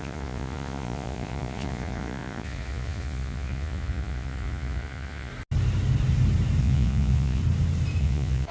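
Road traffic: cars going by with a steady hum of tyres and engines. About two thirds of the way in, a louder low rumble of a passing vehicle takes over for about three seconds.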